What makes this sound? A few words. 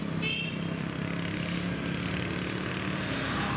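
motorbike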